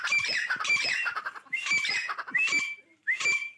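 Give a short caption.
Grey francolin calling loudly.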